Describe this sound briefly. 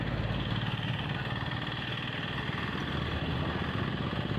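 Motorcycle engine running steadily with a fast low pulse.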